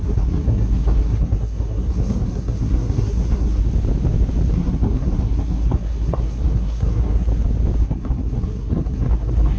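Steady wind buffeting the microphone high on a sportfishing boat running at speed, with the boat's engines and the rush of its wake underneath.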